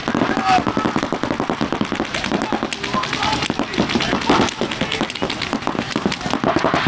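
Several paintball markers firing in dense, overlapping strings of rapid shots, many a second.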